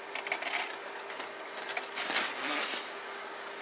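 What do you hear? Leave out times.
Handling noise from a plastic model kit: bursts of clicking, rattling and crinkling as the plastic parts and their packaging are moved about.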